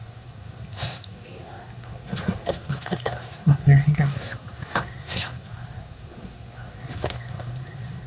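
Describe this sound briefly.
Dog gnawing on a dried cow tail chew: scattered, irregular clicks and crunches of teeth on the hard tail.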